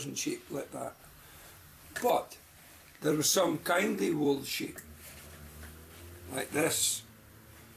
Jamieson & Smith, Shetland Islands, UK - Oliver Henry talking about the history of Shetland Wool
This is Oliver Henry telling me about the history of Shetland wool and talking me through two different types of fleece that have historically been found in the Isles. We were talking in a room towards the back of Jamieson & Smith, with a door open to the docks, so you can hear the gulls outside. He talks about a rougher Shetland wool sheep with "no home" i.e. no real use anywhere in anything. He also talks about "kindly wool" and the importance of soft wool in the economy of crofting. He mentions many of the sorts of garments traditionally made by women in Shetland, and emphasises the importance of the softer wool for their construction. He also describes how the lack of fences in Shetland meant that the two distinct fleeces previously discussed got genetically more and more merged as the sheep ran together and interbred, and then he talks about how the resultant fleeces are mixed, and filled with different finenesses of wool.
6 August 2013